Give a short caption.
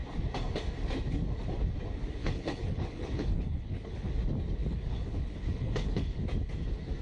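Running noise of a passenger train heard from an open coach doorway: a steady loud rumble of steel wheels on the rails, with irregular clacks as the wheels cross rail joints and points.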